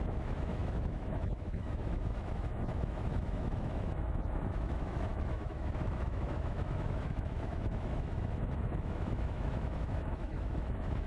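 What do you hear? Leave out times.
Yamaha FZ-07 motorcycle's parallel-twin engine running steadily at cruising speed, mixed with wind noise on the bike-mounted microphone.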